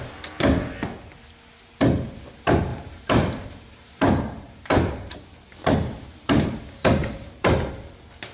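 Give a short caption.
Repeated blows of a tool on wood.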